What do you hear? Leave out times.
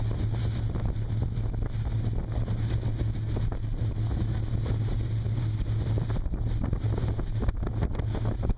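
Open speedboat running at speed: a steady low engine drone, with wind buffeting the microphone and water rushing past the hull.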